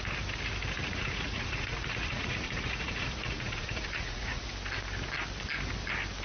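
Typewriter keys clacking in irregular runs of clicks, with a few louder strikes in the second half, as a letter is typed out. Under them runs the steady hum and hiss of an early sound-film track.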